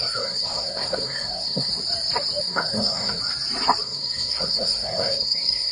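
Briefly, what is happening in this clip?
Steady, high-pitched drone of a jungle insect chorus, with scattered short clicks and rustles beneath it.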